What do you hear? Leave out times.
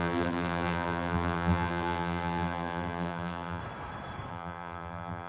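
Passenger coaches of a long-distance train rolling past close by: a steady rumble of wheels on rails.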